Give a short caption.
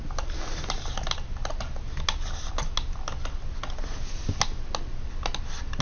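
Computer keyboard keys and mouse buttons clicking at an irregular pace, with a steady low hum underneath.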